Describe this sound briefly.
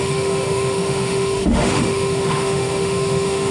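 Cylinder vacuum cleaner running with a steady motor whine while carpeted stairs are vacuumed, with occasional short knocks and bumps.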